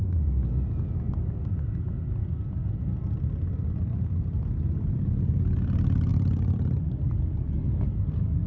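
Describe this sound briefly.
Many motorcycles, a lot of them cruisers, riding past slowly in a column with their engines running together.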